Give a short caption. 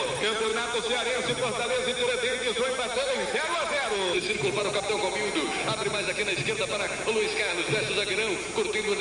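A man's rapid football play-by-play commentary, running without pause.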